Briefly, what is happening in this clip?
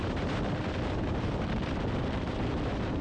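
BMW inline-four superbike running at speed, a steady engine note that rises and falls slightly, buried under heavy wind buffeting on the microphone.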